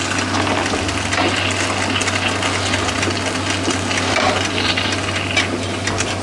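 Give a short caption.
Hot linguiça sausages sizzling faintly in a pulled-out air fryer basket as a fork turns them. The fork makes light clicks and a few sharper ticks against the sausages and the basket grate.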